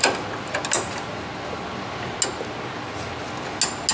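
Sharp metallic clicks of a wrench working a nut on a car's steering linkage, a few spaced irregularly with three close together near the end.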